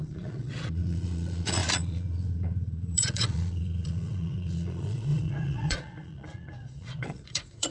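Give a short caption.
Metal clinks and knocks of hand tools and bolts against an alternator being worked loose from its mount.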